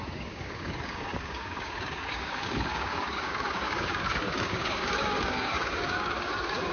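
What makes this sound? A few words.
tractor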